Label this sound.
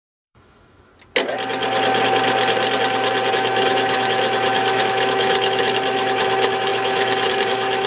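metal lathe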